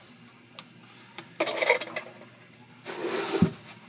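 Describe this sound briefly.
Objects being handled on a wooden table.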